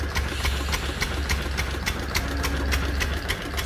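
An engine idling: a steady low hum with a regular tick about four times a second.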